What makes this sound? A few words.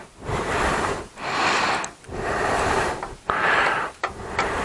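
breathing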